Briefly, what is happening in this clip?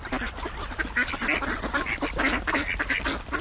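A flock of ducks quacking, many calls overlapping in a steady, unbroken chatter.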